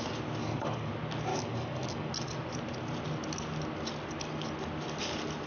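Fresh evergreen sprigs crackling and rustling faintly as hands press and tuck them into a moss-covered wreath form, in a scatter of small crisp ticks with one sharper click about a second in.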